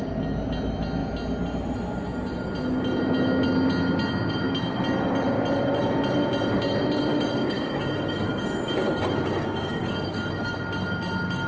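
Diesel-electric locomotives running at a shop track, one creeping slowly forward, with steady high-pitched whining tones over the engine noise. The sound gets louder about two and a half seconds in.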